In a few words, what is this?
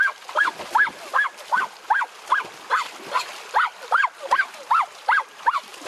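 animal call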